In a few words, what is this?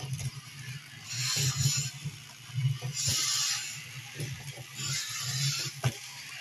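toy motor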